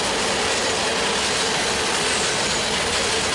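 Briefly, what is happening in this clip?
Union Pacific freight cars, boxcars and covered hoppers, rolling steadily past on steel rails with a continuous rumble and wheel noise. A steady high note sounds over it throughout.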